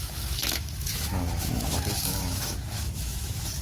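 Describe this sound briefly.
Plastic courier mailer and bubble wrap crinkling and tearing as a parcel is unwrapped and slit open with a small cutter blade, with a few sharp clicks along the way.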